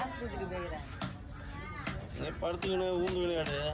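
Large knife chopping a fish into chunks on a wooden chopping block: about six sharp chops, roughly one every half-second to second. A person's voice talks over the chops and is loudest near the end.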